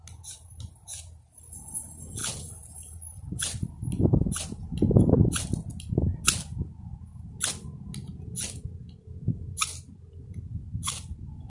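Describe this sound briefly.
A knife blade cutting and scraping dry palm wood into fine tinder, giving a string of short, sharp clicks and scrapes at irregular intervals.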